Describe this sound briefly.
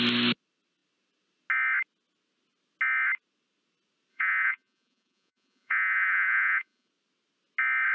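NOAA Weather Radio emergency alert signalling.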